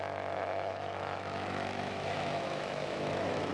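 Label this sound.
plate compactor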